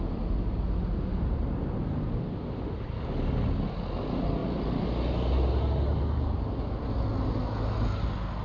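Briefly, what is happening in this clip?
Street traffic heard from a moving bicycle.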